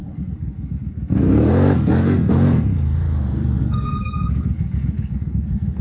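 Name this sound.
ATV engine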